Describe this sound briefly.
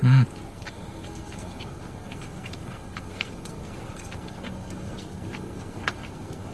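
A person chewing a mouthful of burger.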